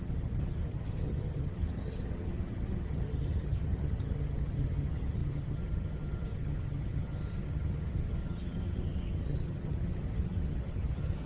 The College of New Jersey, Pennington Road, Ewing Township, NJ, USA - Lake Ceva
Lake Ceva at The College of New Jersey